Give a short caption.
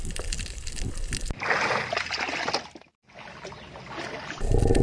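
Water bubbling, sloshing and rushing against an underwater camera, in several short clips that cut in and out abruptly, with occasional clicks.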